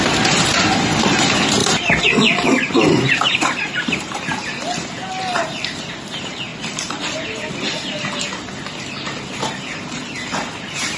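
Chickens clucking and chirping faintly, with a knock and rustling from handling about one and a half seconds in.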